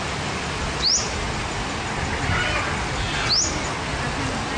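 A bird repeating a short, high, upward-sweeping chirp every second or two, over a steady outdoor background hiss.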